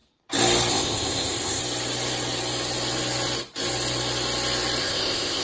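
Electric drill with a long drill bit boring into the bedroom wall, running at a steady speed, stopping briefly about three and a half seconds in, then running again.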